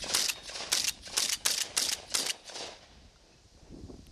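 A quick, irregular run of about ten sharp cracks in the first two and a half seconds, then a quieter stretch before two more near the end.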